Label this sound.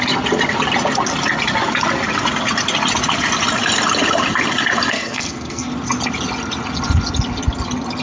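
draining water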